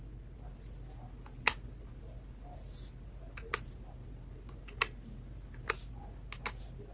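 Plastic keys of a slim white desktop calculator pressed one at a time: about five sharp, separate clicks roughly a second apart, the first the loudest.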